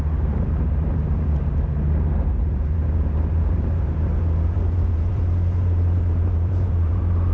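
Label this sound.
motorbike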